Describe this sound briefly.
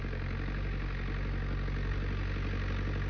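IHC 844 AS tractor's four-cylinder diesel engine running steadily while it pulls a meadow roller.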